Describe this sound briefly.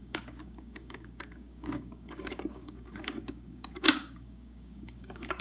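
Irregular clicks and clacks of a 3D-printed eNABLE Phoenix v2 prosthetic hand being worked, its plastic fingers and joints clicking and tapping, some in quick clusters.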